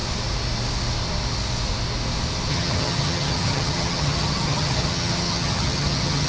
neoscenes: Fair sounds in the night